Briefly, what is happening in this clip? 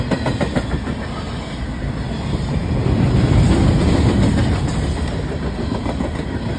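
Covered hopper cars of a Canadian Pacific freight train rolling past close by: a steady rumble of steel wheels on the rails with rapid clicking over the rail joints.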